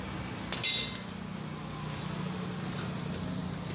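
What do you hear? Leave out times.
Oxy-acetylene gas welding torch hissing steadily as a steel body panel is welded over rust holes.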